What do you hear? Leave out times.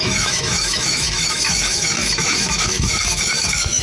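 Wire whisk stirring lemon curd in a stainless steel saucepan: a steady swishing scrape with light clinks of the wires against the pan, as lumps of butter are whisked in to melt.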